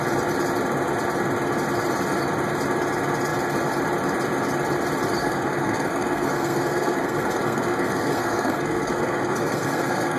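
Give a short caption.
Film projector running steadily: an even motor hum with the whir of the film transport, unchanged throughout.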